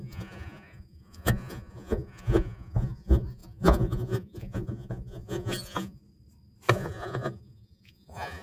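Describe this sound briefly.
Tailshaft extension housing of a TorqueFlite automatic transmission being worked free and slid off the output shaft: a series of irregular metal knocks and clunks.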